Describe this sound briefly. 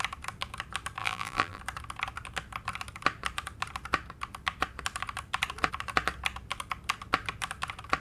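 Continuous two-handed typing on an Ajazz K870T Pro mechanical keyboard with Ajazz AS 101 Red linear switches.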